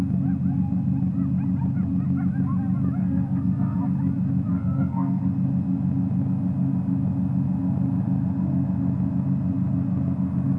Bartlett, CA, USA - Coyotes Howling with Aeolian Harp in Background
Metabolic Studio Sonic Division Archives:
Recording of a coyotes howling outside abandoned factory next to a large silo turned into an Aeolian Harp. Background droning tones are the harp itself which is a series of metal strings running along side the outside of silo. Two microphones are placed in abandoned factory and near the aeolian harp/silo